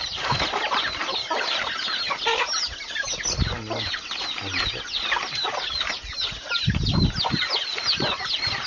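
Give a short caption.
Chickens clucking and calling, a constant chatter of many short, high, falling calls, with a few low thumps here and there.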